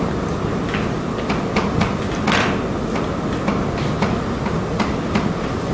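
Chalk tapping and scraping on a blackboard as equations are written: irregular sharp taps, with one longer, louder scrape about two and a half seconds in, over a steady low room hum.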